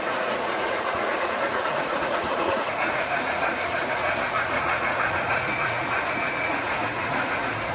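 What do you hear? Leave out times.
Large-scale model trains running on track: a steady rattle of wheels and gearing.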